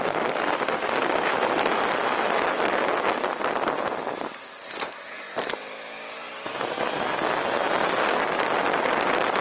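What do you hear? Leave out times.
Motorcycle riding through city traffic, heard as loud rushing wind on a tank-mounted camera's microphone over the engine.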